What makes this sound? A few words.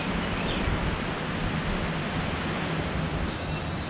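ambient noise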